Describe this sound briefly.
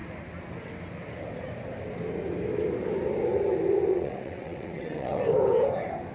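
USAF Thunderbirds F-16 Fighting Falcon jet flying low past.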